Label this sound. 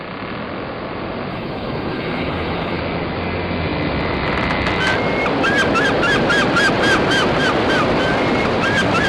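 boat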